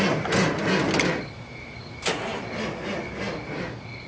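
A motorhome's engine being cranked over by its starter without catching, in a rapid repeating churn. About halfway a sharp click comes, the cranking fades, and crickets chirp steadily.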